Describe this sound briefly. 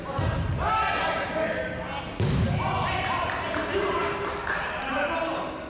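Players' voices calling and chattering in a gymnasium, mixed with thuds of balls hitting the gym floor.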